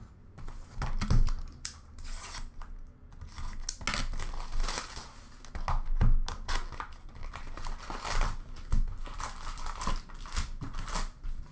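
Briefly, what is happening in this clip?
Plastic wrapping and foil card-pack wrappers crinkling and tearing in irregular bursts, with sharp little knocks as packs are handled and opened.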